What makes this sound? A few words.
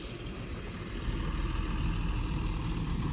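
dump truck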